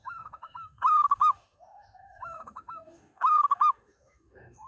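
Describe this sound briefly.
Zebra dove (perkutut) calling.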